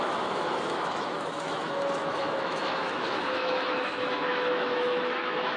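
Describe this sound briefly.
Wide-body jet airliner's engines on landing approach: a steady jet roar with a high whine that drifts slightly lower in pitch as the plane passes.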